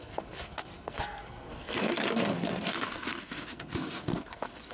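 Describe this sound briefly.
Fish bait being made in a steel bowl: powder shaken out of a plastic jar onto cooked rice, heard as several short pouring bursts among many small clicks and taps.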